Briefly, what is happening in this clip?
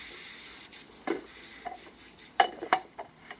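Water from a garden hose splashing into a paddling pool as gunge is rinsed off a person's body.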